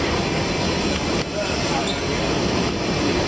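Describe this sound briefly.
Steady noise of a jet airliner running on the airport apron.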